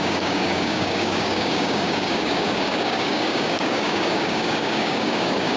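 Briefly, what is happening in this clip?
Steady, even hiss of railway station ambience.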